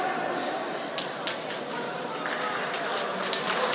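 Indistinct voices and chatter in a large, echoing sports hall, with scattered light knocks and clicks.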